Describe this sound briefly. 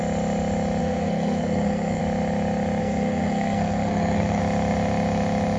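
Diesel pickup truck engine held at high revs under full load while pulling a sled.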